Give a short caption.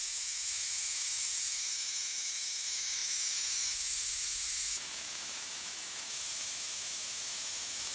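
Airbrush spraying paint: a steady hiss of air.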